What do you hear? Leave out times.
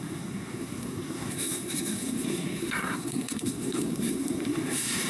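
Oysters and mushrooms bubbling and spitting in oil in a foil tray over a wood fire, with scattered sharp pops and crackles.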